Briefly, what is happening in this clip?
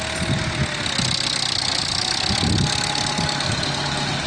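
Massey Ferguson 178's four-cylinder diesel engine running steadily as the tractor is driven about, its sound swelling louder a few times.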